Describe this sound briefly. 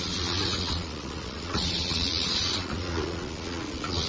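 Solar cell scribing machine running its automatic cycle.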